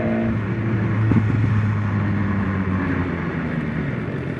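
Motorcycle engine running at a steady low note under riding wind noise, the note fading and the overall sound easing off as the bike slows. A single short click about a second in.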